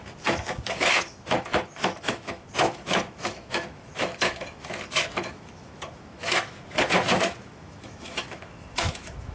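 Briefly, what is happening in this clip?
Sharp clicks and knocks of pliers and a fresh brass casting being knocked free of the moulding sand against a metal tray.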